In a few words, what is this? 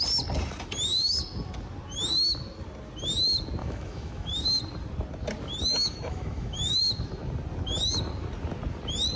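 hawk chick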